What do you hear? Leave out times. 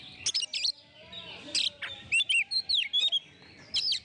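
Oriental magpie-robin (kacer) singing in loud, varied phrases of sharp whistled notes and quick up-and-down glides, with short pauses between the phrases.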